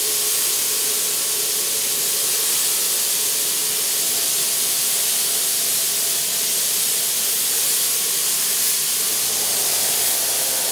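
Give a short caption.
Compressed-air spray gun hissing steadily as it sprays clear lacquer over car paintwork.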